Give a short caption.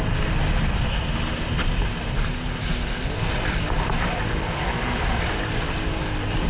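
Sea-Doo jet ski's engine running under way, its pitch wavering up and down with the throttle, mixed with wind rushing over the microphone and water spray.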